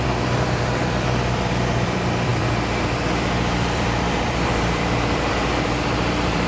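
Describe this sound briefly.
Light single-engine airplane's piston engine and propeller droning steadily, heard from inside the cockpit on a landing approach.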